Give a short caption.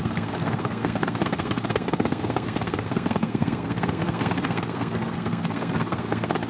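Steady low engine drone with an even hiss over it, from the motor vehicles following the bike race.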